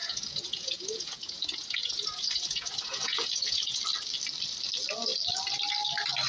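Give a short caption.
Banana-blossom fritters deep-frying in hot oil in a wok, sizzling and crackling with many small pops and a few louder ones, while a metal spatula stirs them.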